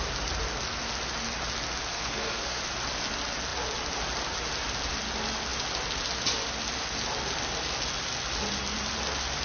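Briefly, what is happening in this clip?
Steady rain pouring onto wet pavement and puddles, an even hiss of falling water.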